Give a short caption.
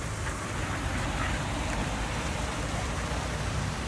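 Semi-trucks passing on a wet road: a low diesel engine rumble with tyre hiss on the wet pavement.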